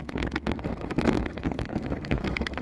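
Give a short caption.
Wind buffeting the microphone as a steady low rumble, with frequent irregular clicks and knocks throughout.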